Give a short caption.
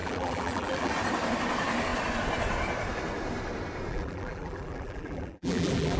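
Passenger express train running on the rails: a steady rumble and clatter of wheels on track.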